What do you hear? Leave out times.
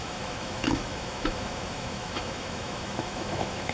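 Paper trading cards handled in a stack.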